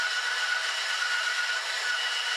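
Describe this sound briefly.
Mastercraft 9-inch benchtop bandsaw running on its stock blade, slowly ripping a thin slice off a piece of walnut.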